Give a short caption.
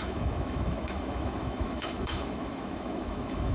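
Metal spoon clinking and scraping against a ceramic plate of fried rice, with several sharp clinks.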